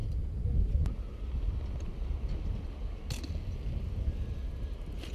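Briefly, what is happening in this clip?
Low wind rumble on the microphone while a bicycle rolls over paving bricks and up onto a granite ledge, with a few sharp knocks and clicks from the bike.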